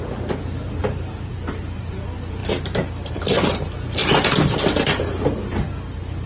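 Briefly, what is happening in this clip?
A spatula scraping and tapping against the rim of a ceramic bowl as the last of the beaten egg yolk is scraped out.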